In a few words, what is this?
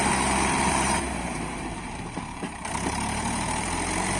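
diesel engine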